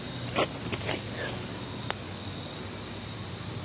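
Crickets trilling in a steady, faint, high-pitched chorus, with a few faint clicks.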